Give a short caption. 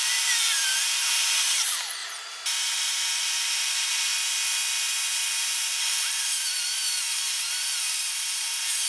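Handheld rotary tool with a cutting wheel grinding through plywood, a high whine whose pitch wavers as it bites.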